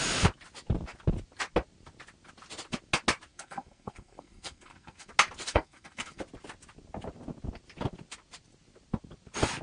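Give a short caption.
Handling and tool noise from hanging kitchen wall cabinets.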